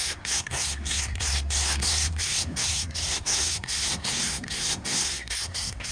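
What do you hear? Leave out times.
Aerosol spray-paint can hissing in many short, quick bursts, with two brief pauses. Wind rumbles low on the microphone.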